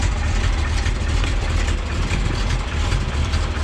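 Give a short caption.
1968 Corvette's 427 big-block V8, with three two-barrel carburettors, idling steadily.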